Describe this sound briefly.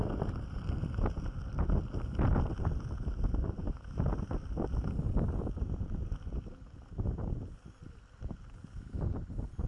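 Wind rumbling on the microphone and an electric unicycle's tyre rolling over a rough gravel track, with frequent irregular knocks and jolts from the bumps.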